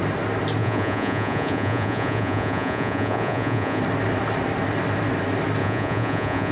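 Soybean cutlets sizzling in shallow hot oil in a kadai, the flame just turned off, with a few light clicks and scrapes of a spatula as they are lifted out.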